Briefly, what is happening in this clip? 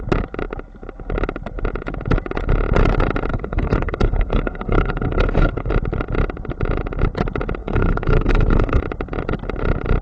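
Bicycle riding over a rough grassy trail: a constant rumble of wind and jolting on the bike-mounted camera, full of rapid knocks and rattles from the bumps.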